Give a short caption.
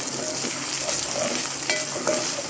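Sliced onions sizzling in hot oil in an aluminium pot while a spatula stirs them, scraping and now and then knocking against the pot.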